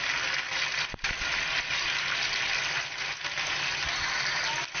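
Capsicum, onion, tomato and peas sizzling in oil in a kadhai as they are stirred, with one sharp knock about a second in.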